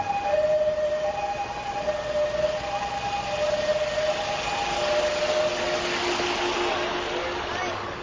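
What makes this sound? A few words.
siren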